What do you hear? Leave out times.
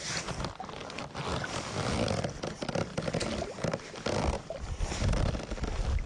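Shallow lake water splashing and sloshing around a landing net as a cutthroat trout is handled in the water, with uneven low rumbles under the splashing.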